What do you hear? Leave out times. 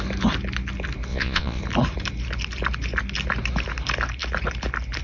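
Mother dog licking and chewing at a newborn puppy's birth sac, a run of faint wet smacking and clicking mouth sounds with a few louder smacks, as she breaks open and cleans the membrane.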